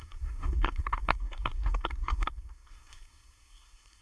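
Wind buffeting the microphone of a camera mounted on a moving road bike, with irregular clicks and rattles over it; the loud rumble drops away suddenly after nearly three seconds.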